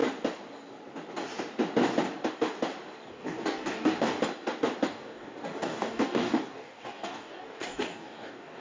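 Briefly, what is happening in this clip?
R46 subway train pulling out of the station.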